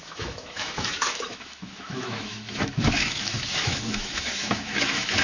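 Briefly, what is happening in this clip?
Water sloshing and dripping as a wet cleaning cloth is rinsed and wrung out over a bucket, with the cloth rubbing on wooden furniture.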